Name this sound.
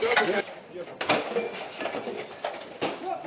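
breaking glass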